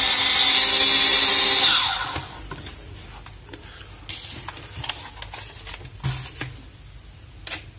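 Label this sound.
drone motor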